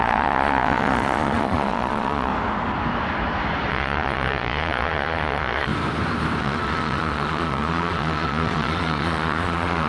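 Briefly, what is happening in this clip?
Airliner jet engines running on the runway with a steady, continuous noise. First comes an Airbus A320neo.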